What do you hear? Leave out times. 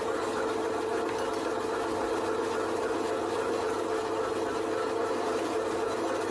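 Electric meat-slicing machines running with a steady motor whir while meat, including skin-on pork belly, is fed through their cutters.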